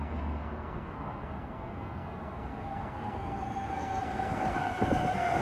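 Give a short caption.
Rinkai Line 70-000 series electric train pulling into a station and braking: wheel and running noise build up as it passes close by, while the traction motors' whine falls steadily in pitch as it slows.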